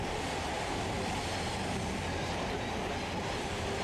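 Heritage tram running along the track, heard from on board: a steady rumble of wheels on the rails.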